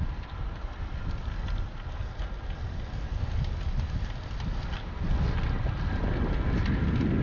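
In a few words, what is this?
wind noise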